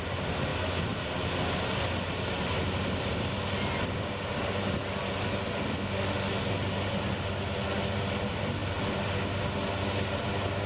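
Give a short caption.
Canadian Coast Guard hovercraft Siyay running close by: a loud, steady drone of its engines, lift fan and big ducted propellers.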